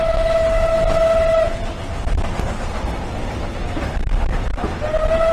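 Steam locomotive whistle blowing a long, steady note. It stops about one and a half seconds in and sounds again near the end, over the low rumble of the moving train.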